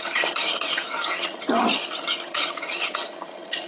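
Metal spoon clinking and scraping against a bowl of oatmeal: a handful of sharp, irregular taps.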